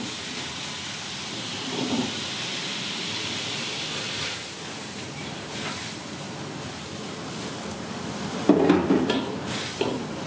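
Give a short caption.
Stir-frying in a steel wok.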